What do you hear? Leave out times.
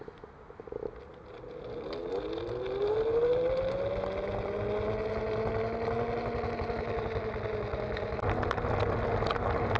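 Onewheel electric board's hub motor whining under a steady hiss of tyre noise on paving stones.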